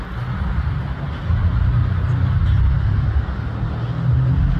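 Jet engine noise from a jet on its takeoff climb, a deep rumble with a steady hiss over it, growing louder about one and a half seconds in.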